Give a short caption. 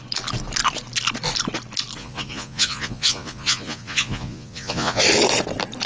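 Close-miked eating: a person chewing mouthfuls of cream jjamppong noodles, with many small clicks.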